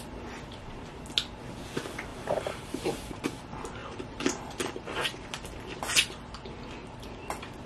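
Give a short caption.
Cooked blue crab shells cracking and clicking irregularly as the crabs are picked apart by hand, with wet chewing between.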